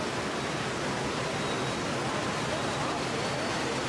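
Steady, even rushing of water churned by the paddle steamer Waverley's paddle wheels as she steams along.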